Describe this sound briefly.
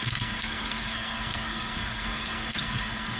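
Irregular metallic clicks, clinks and rattles of a Smith Corona electric typewriter's mechanism being handled and pried apart by hand.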